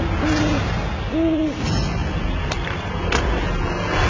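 Owl hooting: three short calls, each rising and falling, in the first two seconds, over a steady low rumble. Two sharp clicks come later.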